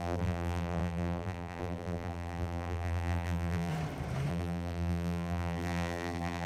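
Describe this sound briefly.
Snowmobile engine running at speed, heard close up from aboard the sled, its pitch rising and falling several times as the throttle is worked, over a steady rushing noise.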